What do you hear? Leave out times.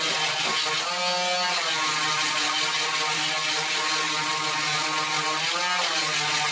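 Corded electric detail sander running on a wooden branch, with a steady, buzzing motor hum.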